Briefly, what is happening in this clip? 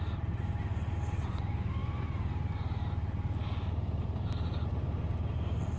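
Motorcycle engine running at low revs, a steady low drone as the bike moves slowly.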